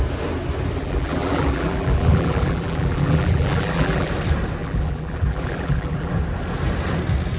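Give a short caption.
Torrential rain and strong wind hitting a car, heard from inside the cabin: a dense, steady rushing hiss with a deep rumble underneath.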